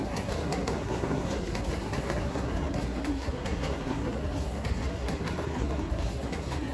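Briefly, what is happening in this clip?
R143 subway train pulling out of the station. Its traction motors whine in rising tones as it starts moving.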